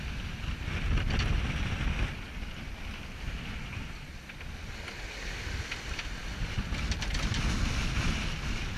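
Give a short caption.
Wind buffeting the microphone over water rushing and splashing along the hull of a sailing yacht making way in open sea.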